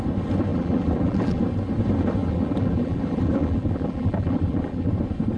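Wind buffeting the microphone: a steady, loud low rumble.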